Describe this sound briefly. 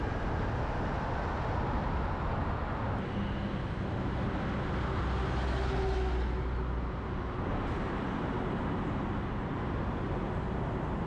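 Road traffic with heavy semi-trailer trucks driving past: a steady, loud low diesel rumble mixed with road noise.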